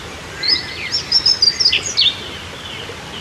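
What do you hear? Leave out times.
Wild birds chirping and singing in scattered quick calls and trills.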